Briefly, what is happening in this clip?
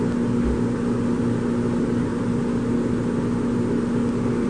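Steady low hum with a faint even hiss: room tone, with no other event.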